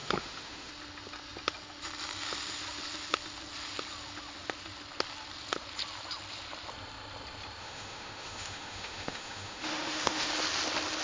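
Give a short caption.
Charcoal fire under a spit-roasting salmon, crackling with sharp pops as fat drips onto the coals.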